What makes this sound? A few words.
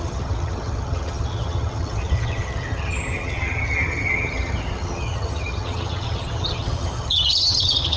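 bird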